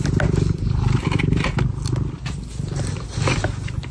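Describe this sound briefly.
Domestic cat purring steadily and faintly, close to the microphone, with a few sharp clicks scattered through it.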